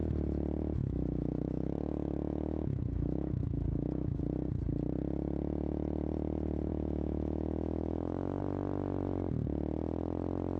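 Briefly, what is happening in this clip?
Yamaha Warrior 350 ATV's single-cylinder four-stroke engine running under load while towing a snowboarder, mostly at a steady throttle.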